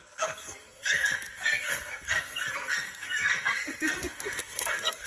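Dogs calling in many short, high-pitched whines and yips, over scattered clicks and rustling.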